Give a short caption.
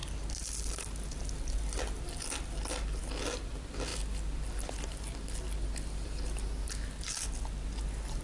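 Biting and chewing a crispy baked chicken hawawshi: crunches of the toasted bread crust come at irregular moments.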